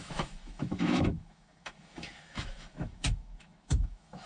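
Handling noise: scattered sharp clicks and knocks as things are moved about, with one louder knock and rustle about a second in and a short hiss near the end.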